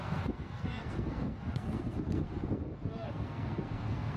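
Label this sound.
engine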